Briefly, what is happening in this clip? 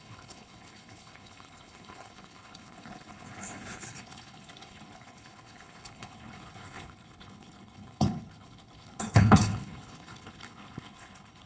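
Moqueca simmering and faintly sizzling in a stainless-steel pan, as pieces of fried fish are laid in with a metal spoon and fork. The utensils clink and scrape against the pan and plate now and then.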